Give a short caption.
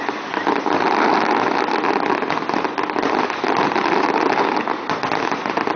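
Fireworks display with many aerial shells bursting at once: a dense, continuous crackle of reports with no pause.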